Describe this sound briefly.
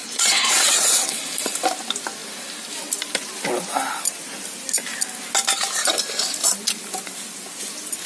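Steel spatula scraping and clinking against a steel kadai as fried mutton pieces are scooped out, with scattered sharp metal knocks.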